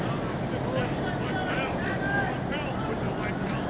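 Several people talking in the background over a loud, steady low rumble of outdoor noise.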